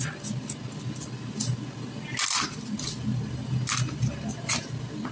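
Light clicks and scrapes of a small plastic spoon against a plate and a paper cupcake liner as crumbly dough is scooped into the liner, with one louder, longer scrape about two and a half seconds in and a few sharper clicks after it.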